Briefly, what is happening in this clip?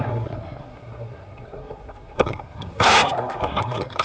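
Off-road 4x4's engine running and revving as it drives along a snowy, rutted track.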